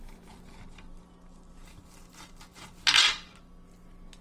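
Kitchen knife cutting raw bacon on a glass cutting board: light clicks and taps of the blade against the glass, with one louder, brief noise a little over two and a half seconds in.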